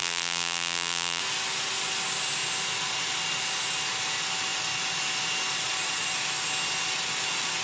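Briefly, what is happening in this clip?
A motor-driven machine running steadily, with a hiss and a few faint steady whines.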